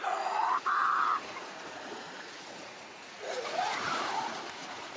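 Children shouting and splashing as they run into shallow sea surf, with small waves washing onto the sand. The shouts are loudest in the first second and a half and come again about midway and near the end.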